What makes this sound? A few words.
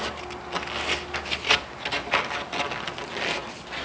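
sandpaper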